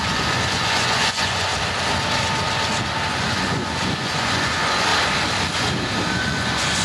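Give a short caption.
Freight train rolling past: a steady rumble of steel wheels on rail.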